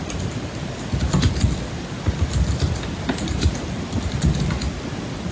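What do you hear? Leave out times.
Steady, rapid typing on a 2007 Apple aluminum wired keyboard with numeric keypad (A1243), its low-profile scissor-switch keys giving a continuous run of quick key taps.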